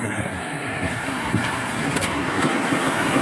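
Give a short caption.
A GW Train diesel railcar passing close by.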